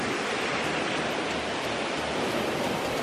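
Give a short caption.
Ocean surf breaking and washing up the beach as a steady rush of noise, with wind on the microphone.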